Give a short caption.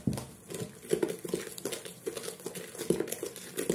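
A fork scraping and clinking against a large mixing bowl as softened butter and sugar are mashed and creamed together by hand. The strokes come in quick, irregular runs.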